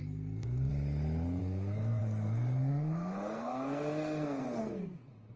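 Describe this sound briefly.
BMW 535i's twin-turbo straight-six through a custom Proven Power exhaust, pulling away at low revs.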